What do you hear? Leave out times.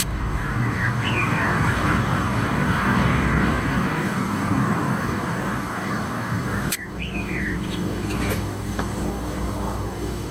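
A road vehicle's engine and tyre noise swells and stays loud.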